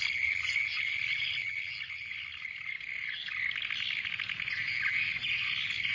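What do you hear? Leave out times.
Swiftlet calls: a dense, continuous high-pitched twittering chatter, the lure sound used to call swiftlets to a nesting house.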